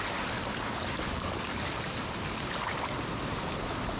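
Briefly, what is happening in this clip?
Ocean surf washing steadily on the shore, a continuous rushing noise with some wind rumbling on the microphone.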